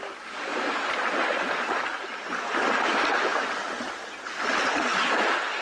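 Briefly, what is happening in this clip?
Choppy sea.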